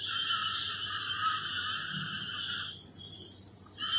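An insect buzzing steadily and high-pitched for almost three seconds, then cutting off.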